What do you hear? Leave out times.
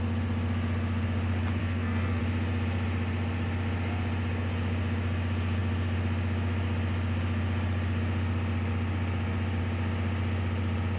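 JNR DE10 diesel-hydraulic locomotive's V12 diesel engine idling with a steady, deep hum that does not change in pitch or loudness.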